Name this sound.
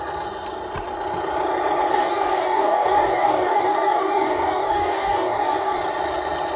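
RC truck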